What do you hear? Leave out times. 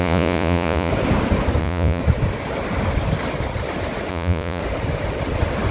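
Sea waves washing and breaking over low rocks along the shore, a continuous surf that swells and eases.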